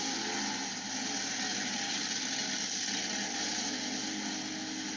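Monster truck engine running hard at high revs, a loud, steady drone as the truck accelerates across the dirt.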